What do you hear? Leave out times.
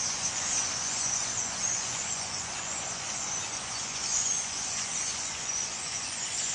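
Huge flock of blackbirds passing overhead: thousands of calls blending into one steady, high-pitched chattering din.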